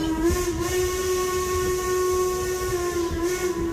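Steam locomotive whistle blowing one long, steady blast that starts just after the beginning, with a few short hisses of steam over it.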